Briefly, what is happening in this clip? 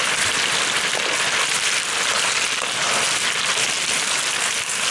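Chicken pieces frying in hot oil in a metal wok.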